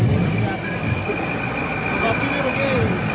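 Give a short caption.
A jeep engine running on a mountain dirt track.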